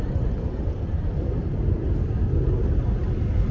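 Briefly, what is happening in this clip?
Motorcycle engine running steadily while riding, with wind and road noise.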